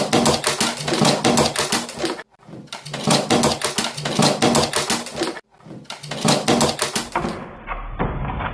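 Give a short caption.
Carrion crow pecking and knocking a metal drink can on a wooden tabletop.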